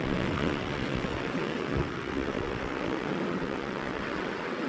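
Sea surf breaking and washing against shoreline rocks, a steady rushing noise, with wind buffeting the microphone.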